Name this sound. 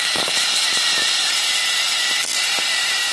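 wrench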